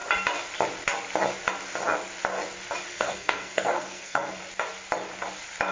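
Spatula stirring and scraping against a metal kadai, in strokes about three a second, while chopped onion, sliced garlic and dried red chillies sizzle in hot oil: the onions being sautéed.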